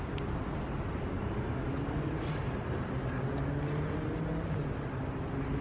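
Street traffic: steady road noise with the engine hum of a passing motor vehicle that grows from about one and a half seconds in.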